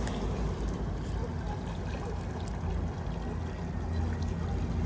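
A steady low outdoor rumble with a few faint light ticks as a knife blade scrapes chopped garlic onto a clay plate of cheese.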